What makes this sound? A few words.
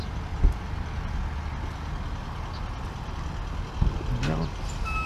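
reversing alarm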